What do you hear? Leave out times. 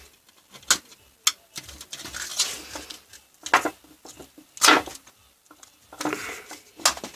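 Scattered clicks and clatter of plastic cordless-drill battery parts and lithium-ion cells being handled and fitted together, with a few sharp snaps.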